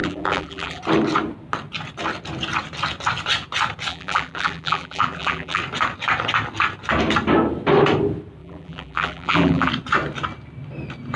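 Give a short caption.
Metal spoon stirring and scraping a thick slime mixture around a bowl.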